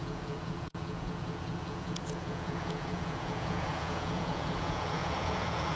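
Chevrolet 5.3-litre Vortec V8 idling steadily, heard from beneath the truck. The sound drops out for an instant about half a second in.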